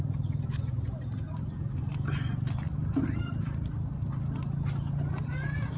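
Charcoal crackling with scattered small clicks under fish grilling on a wire rack, over a steady low hum. A few brief, faint voices or animal-like calls come and go.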